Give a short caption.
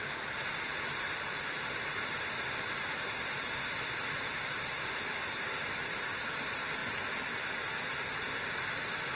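Creek water cascading, a steady, even rush with no change in level.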